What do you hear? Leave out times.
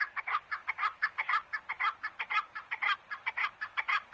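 Canada geese calling.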